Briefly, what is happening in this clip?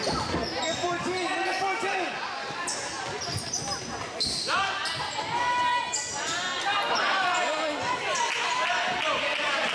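Basketball dribbling and bouncing on a hardwood gym floor, with voices calling out throughout, echoing in a large gym.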